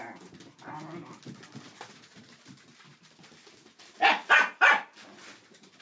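Dachshund barking: three quick, sharp barks in a row about four seconds in.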